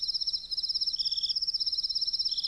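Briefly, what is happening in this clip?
Crickets chirping in a steady, rapidly pulsing high trill.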